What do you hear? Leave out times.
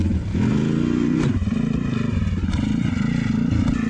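A small single-cylinder four-stroke engine runs with its pitch rising and falling as it is revved up and down.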